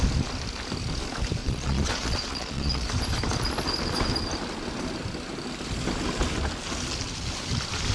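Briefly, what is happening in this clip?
Mountain bike riding down a rough trail: wind buffeting the camera microphone over a steady low rumble of tyres on dirt and stones, with frequent clicks and rattles from the bike.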